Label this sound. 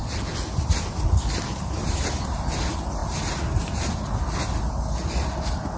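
footsteps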